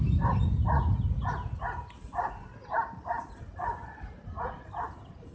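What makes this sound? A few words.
dog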